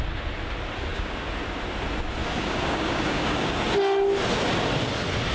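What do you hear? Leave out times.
Electric trains passing on wet track in rain: a steady rolling rumble with wheel clatter, recorded across more than one pass.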